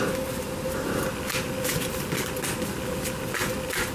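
A tarot deck being shuffled by hand: faint card rustle, then from about a second and a half in a run of sharp, irregular clicks as the cards knock together.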